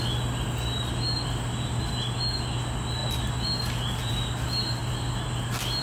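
Night-time outdoor chorus of short, high, rising chirps repeating every second or so over a steady low hum, with a faint click near the end.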